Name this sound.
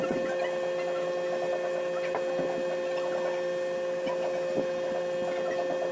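phone parts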